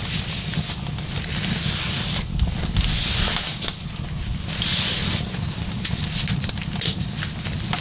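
Soft rustling and light scattered clicks of a gauze bandage being handled and wrapped close to the microphone, with one sharper click about six and a half seconds in.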